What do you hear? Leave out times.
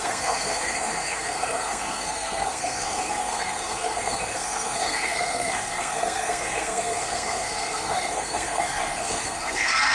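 Heat embossing tool switched on and blowing hot air to melt embossing powder on a stamped craft coin.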